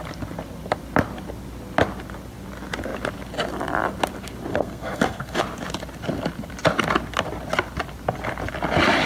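Cardboard oil filter carton being handled and opened by gloved hands: scattered sharp taps and clicks, with brief papery rustling about three and a half seconds in and again near the end.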